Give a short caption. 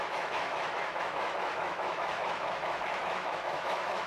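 Achenseebahn rack-railway steam locomotive pushing its carriages uphill, working hard with a fast, even chuff of exhaust beats and hiss of steam, growing a little louder as it draws closer.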